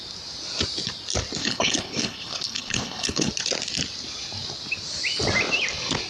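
A bare hand scraping and clawing at loose, gravelly soil while digging out a wild yam: an irregular run of scratchy crunches and rustles for about three seconds, then quieter.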